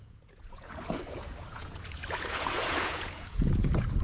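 Water splashing around a kayak, swelling and fading over a couple of seconds. Near the end comes a sudden low rumble of wind buffeting the microphone.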